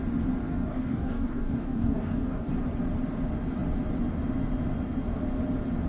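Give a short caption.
Steady low hum inside a stationary London Underground Hammersmith & City line train, its on-board equipment running while it waits at the platform, with a few faint ticks.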